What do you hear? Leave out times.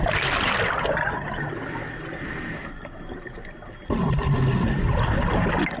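Scuba diver's regulator underwater.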